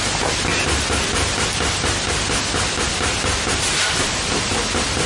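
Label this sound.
coloured pencil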